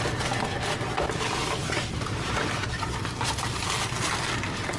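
A small cardboard box being opened by hand and the tissue paper inside handled: soft rustling and scraping, with one sharp tap about a second in.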